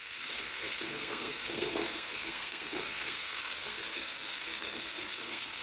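Chopped onion, ginger-garlic and tomato sizzling in oil in a nonstick frying pan while a wooden spatula stirs it, with short irregular scrapes of the spatula against the pan over a steady sizzle.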